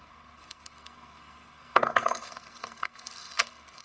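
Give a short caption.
Handling noise from a black ABS plastic plate fitted with metal beam blocks and screws.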